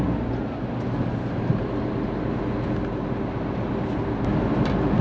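Steady drone of a Hino truck's diesel engine and road noise heard inside the cab while the truck drives along, with a couple of faint ticks near the end.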